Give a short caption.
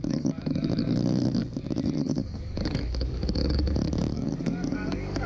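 Faulty, distorted recording from a camera microphone on a moving scooter.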